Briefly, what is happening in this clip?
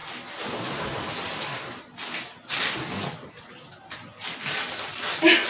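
Cardboard carton and plastic wrapping rustling and scraping as a plastic-wrapped tripod is slid up out of its box.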